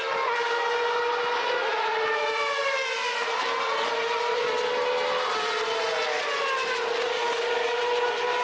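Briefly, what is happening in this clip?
Open-wheel racing cars' V8 engines screaming continuously around the circuit, several at once, their pitch sweeping down and up as cars brake, shift and pass, over a steady high engine drone.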